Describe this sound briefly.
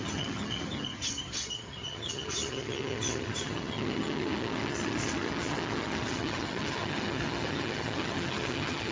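Freight train cars rolling past, their steel wheels squealing against the rails in high, wavering tones over a steady rumble.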